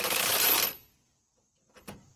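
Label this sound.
impact wrench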